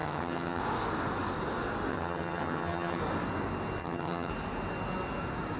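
Steady rumbling outdoor background noise of a busy race-track pit area, with no single sound standing out.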